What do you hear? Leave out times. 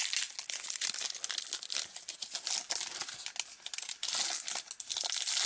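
Foil trading-card pack crinkling and tearing as it is worked open by hand, in irregular bursts of crackly rustling.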